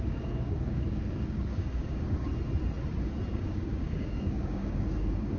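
Steady low rumble of a car, heard from inside its cabin.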